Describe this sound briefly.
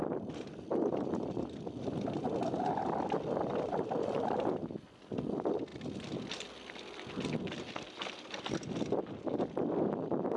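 Downhill mountain bike riding down a dirt and gravel trail: wind rushing over the microphone, with tyres crunching on gravel and the bike rattling and knocking over bumps. The noise drops away briefly a few times.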